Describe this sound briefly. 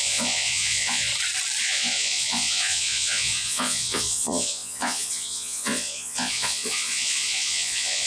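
Chicken feet in sauce sizzling in a wok, with a wooden spatula stirring and knocking against the pan.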